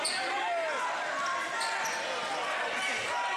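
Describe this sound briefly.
Basketball game in play in a gym: a basketball bouncing on the hardwood court, with many voices from the crowd and benches shouting and talking, echoing in the large hall. The level holds steady throughout.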